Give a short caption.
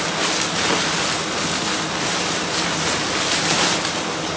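Soft rustling and crinkling of clothes in plastic bags being picked through and handled.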